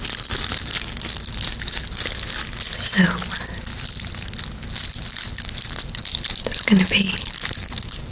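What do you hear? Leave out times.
Fingers and nails scratching and rubbing a glitter-covered craft Easter egg close to the microphone: a dense, fine crackling and crinkling, like fire crackling, which she likens to a wire brush run through hair. A few brief soft mouth or voice sounds come in now and then.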